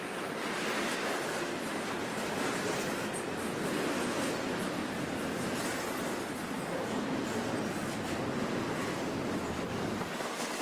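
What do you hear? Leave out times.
Double-stack intermodal container cars rolling past close by: a steady rumble and rattle of steel wheels on rail, with scattered clacks as the wheels cross rail joints.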